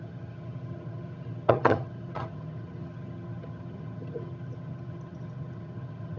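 Three quick plastic knocks about one and a half seconds in as a small plastic cup and a liquid laundry detergent bottle are handled while detergent is poured back into the bottle, over a steady low hum.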